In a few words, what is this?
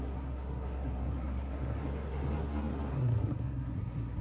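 vehicle engine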